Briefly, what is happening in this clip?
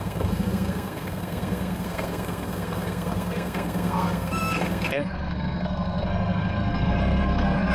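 Land Rover Discovery 1's 300Tdi four-cylinder turbodiesel engine working at low speed as the truck crawls over rock, revving up in bursts and easing off.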